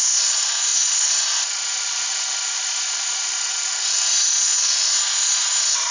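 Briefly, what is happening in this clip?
Belt grinder running with a steel knife blade held against the belt to grind the bevel.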